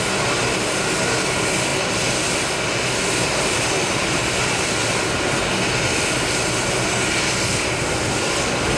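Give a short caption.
Leonardo AW139 helicopter's twin turboshaft engines and rotors running steadily on the ground, kept turning during a hot load of a patient. A constant turbine whine with a faint high steady tone, never rising or falling.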